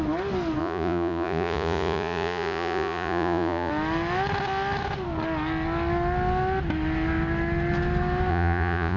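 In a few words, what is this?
race car engine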